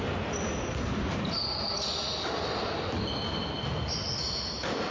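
Basketball game play on a hardwood gym court: a ball being dribbled and sneakers squeaking in short high-pitched chirps, with a few sharp knocks.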